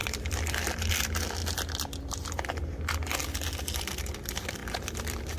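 Scattered small clicks and crinkling rustles, close to the microphone, over a steady low rumble.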